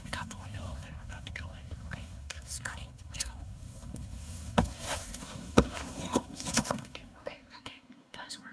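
Whispering over a low rumble, with a series of sharp knocks and scrapes, loudest between about four and a half and six and a half seconds in, as a house window is opened and climbed through. The rumble drops away about seven seconds in.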